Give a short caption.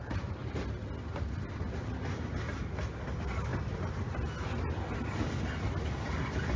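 Pan Am freight train of tank cars and covered hoppers rolling past: a steady rumble of steel wheels on rail, with rapid clicks as the wheels cross the rail joints.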